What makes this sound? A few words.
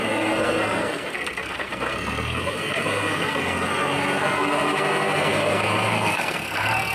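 backhoe loader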